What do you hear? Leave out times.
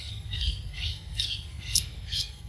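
Birds calling in the forest canopy.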